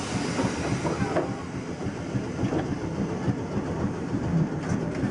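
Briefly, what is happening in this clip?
Interior sound of a Randen Mobo 600 tram car standing at a stop: a steady rumble with scattered knocks and clatter.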